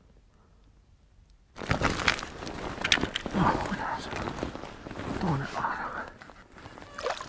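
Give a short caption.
Close handling noise with many sharp clicks and crackles as a perch is hauled up by hand through an ice-fishing hole and gripped, with wet sloshing at the hole.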